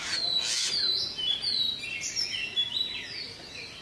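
Small birds calling: a run of short, high, whistled chirps, many sliding downward in pitch, from more than one bird. A brief rushing noise in the first second is the loudest sound.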